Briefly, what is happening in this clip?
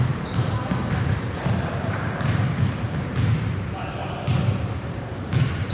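A basketball bouncing on a hardwood gym floor, with sneakers squeaking and players shouting in the echoing hall.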